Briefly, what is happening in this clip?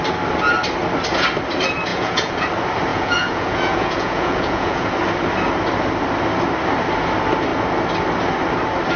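Kintetsu 1021 series electric train (Hitachi GTO inverter drive) running at speed.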